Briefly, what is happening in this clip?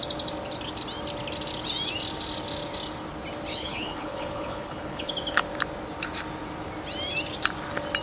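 Several songbirds singing, with quick chirps and trills repeating in short phrases, over a faint steady hum.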